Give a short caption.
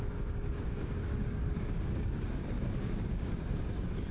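Steady, loud wind rush buffeting the microphone while riding a Kymco 500cc maxi-scooter at highway speed, heaviest in the low end. The scooter's engine and the tyres run underneath it.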